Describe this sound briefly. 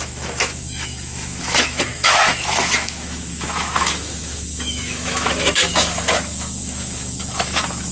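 Metal-tined rake scraping and dragging through pieces of old asphalt roofing shingle on grass, in irregular strokes with rustling and clatter. A steady high-pitched tone runs underneath.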